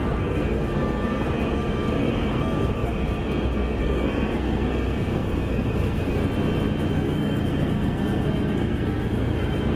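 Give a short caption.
Airbus A320's twin jet engines at takeoff thrust, heard from inside the cabin during the takeoff roll.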